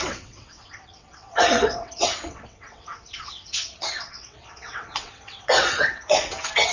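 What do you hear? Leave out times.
Scattered rustles and sharp clicks while fruit is picked from a tree.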